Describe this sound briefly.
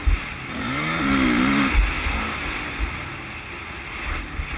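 Motocross dirt bike engine being ridden hard.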